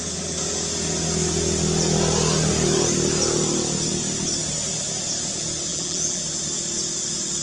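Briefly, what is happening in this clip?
A motor vehicle drives past.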